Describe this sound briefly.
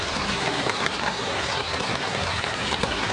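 Steady rain falling on a tent and the wet ground around it: a dense, even patter of drops.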